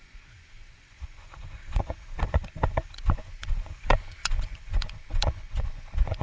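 Quick footsteps on wet stone paving with the handheld camera knocking at each stride, about two to three a second, starting about one and a half seconds in; a low wind rumble before them.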